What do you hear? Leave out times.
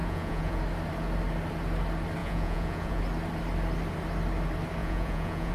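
Idling diesel engine of a KiHa 47 railcar standing at a platform, a steady hum with a regular low throb.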